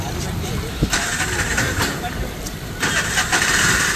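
Low rumble of a vehicle engine running close by, with a hissing noise that swells about a second in and again near the end, and faint voices.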